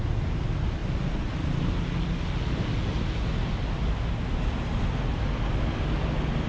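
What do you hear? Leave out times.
Steady hiss of heavy rain and tyre spray on a wet road over a car's low driving rumble. The hiss starts suddenly and fades away just after it.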